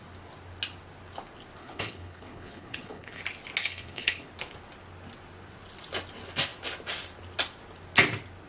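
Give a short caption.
Crawfish and king crab shells cracked and peeled by hand close to the microphone: irregular sharp cracks, snaps and clicks, a few much louder than the rest.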